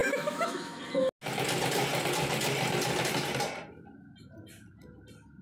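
Sewing machine stitching fabric: a loud run at speed for about two seconds, then slower, quieter stitching with evenly spaced clicks over a steady motor whine.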